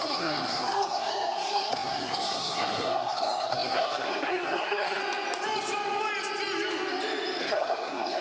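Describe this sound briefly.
A basketball game in a large sports hall: a ball being dribbled and bouncing on the wooden court, with players calling out.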